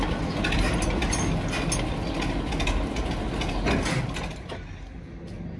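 Narrow-gauge diesel locomotive No. 9 'Alf' running at idle, with several sharp metallic clanks from its controls and gear. About four and a half seconds in, the sound drops to a much quieter background.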